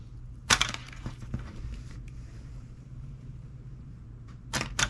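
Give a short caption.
Plastic coil springs handled on a wooden tabletop: scattered clicks, taps and light rustles, some in quick clusters, over a steady low hum.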